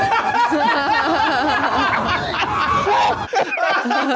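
Men laughing hard, several voices overlapping, over a low rumble that cuts off about three seconds in.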